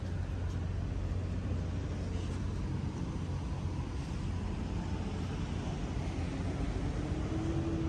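Steady low rumble of motor vehicle noise, even in level throughout.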